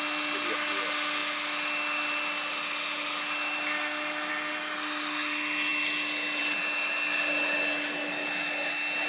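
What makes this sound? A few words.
vacuum cleaner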